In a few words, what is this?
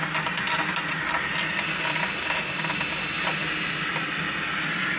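gas boiler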